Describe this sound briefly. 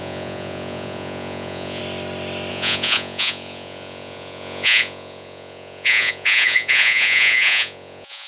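Air compressor running with a steady hum.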